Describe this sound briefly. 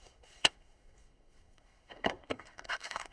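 Cookware, dishes and utensils being handled at a camp stove: a string of separate clinks, scrapes and sharp knocks.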